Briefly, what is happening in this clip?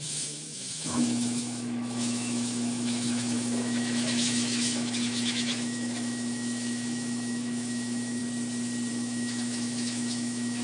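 Compressed-air gun on a shop air hose hissing in bursts.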